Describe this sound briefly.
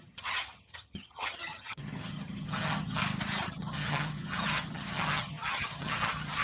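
Hand trowel scraping across wet, gravelly concrete in many short, irregular strokes as it spreads and smooths the fresh pour.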